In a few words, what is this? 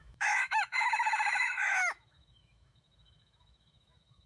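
rooster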